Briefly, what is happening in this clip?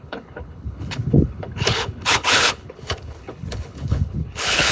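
Cordless drill run in short bursts on a stubborn screw in a car's trunk lid, with scraping and a few knocks.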